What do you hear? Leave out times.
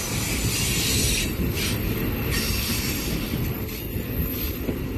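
Amtrak passenger train led by Siemens Charger ALC-42 diesel locomotives rolling past and away, its bilevel Superliner cars rumbling by with repeated wheel clicks over rail joints.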